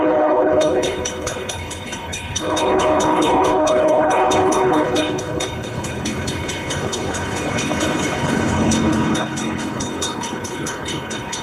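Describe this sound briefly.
EMD SD40-2W diesel locomotive's air horn sounding long blasts as the freight approaches.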